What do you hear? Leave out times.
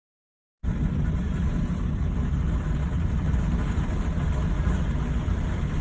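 Engines of a Woodings rail motor car and the gasoline rail mower it is pushing through tall grass, running steadily.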